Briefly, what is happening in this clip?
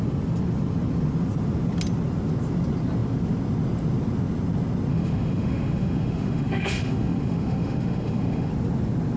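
Steady low cabin noise of an Airbus A350-900 airliner in flight, from engines and airflow, at an even level.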